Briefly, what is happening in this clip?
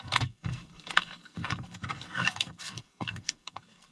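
Foil freeze-dried meal pouch crinkling and rustling as a spoon stirs the rehydrating food inside, in quick irregular crackles.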